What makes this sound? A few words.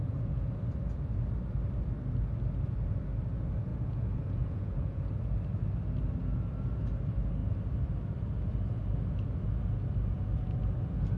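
train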